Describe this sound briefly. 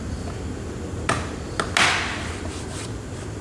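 Plastic trim cover being pressed into place: four sharp clicks and snaps.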